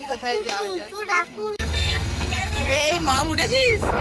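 Women's voices talking and laughing. About two seconds in, a steady low rumble of a moving motorcycle begins abruptly under the voices, with high excited laughing near the end.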